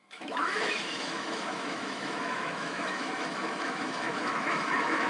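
Steam locomotive running a train into a station, a steady rumble and hiss with a rhythmic chuffing beat setting in near the end, heard on an early sound-film soundtrack.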